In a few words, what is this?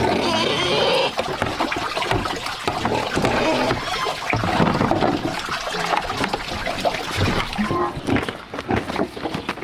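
rooster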